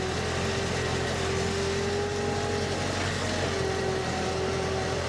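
Forklift engine running steadily with a low hum and a held whine that briefly drops in pitch a little past the middle.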